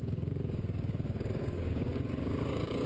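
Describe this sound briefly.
Quad bike (ATV) engine running steadily while riding a rough dirt trail.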